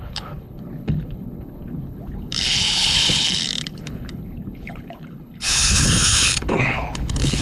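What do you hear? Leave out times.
Fishing reel ratcheting in repeated bursts of fast clicking.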